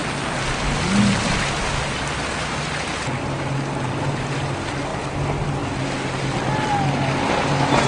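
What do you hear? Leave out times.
Triple Yamaha outboard engines on a Hydra-Sport centre-console boat running at speed through rough waves: a steady engine drone under the hiss of waves and spray.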